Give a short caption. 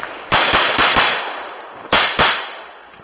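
Rapid pistol fire, mostly quick pairs and short strings with pauses between, mixed with the clang of steel targets being hit, some of them ringing on briefly.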